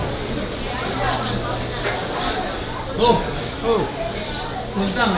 鴨母寮市場, North Dist., Tainan City - Old market
Old market, Sellers selling sound